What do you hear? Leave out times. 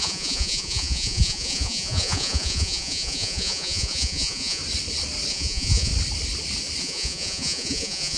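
Crickets chirring in a steady, high, evenly pulsing chorus. Beneath it runs a low rumble.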